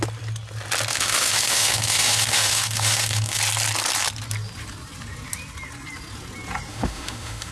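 A plastic food packet crinkling as it is handled and folded up, for about three seconds starting about a second in. Later comes a single sharp knock, about seven seconds in.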